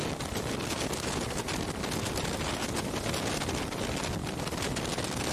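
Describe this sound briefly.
Strong wind buffeting the microphone held out of the open door of a fast-moving train, a loud steady rush with the train's running noise underneath.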